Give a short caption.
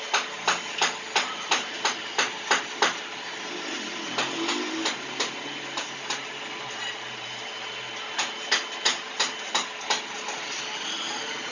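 Stick (arc) welding on a steel gate frame.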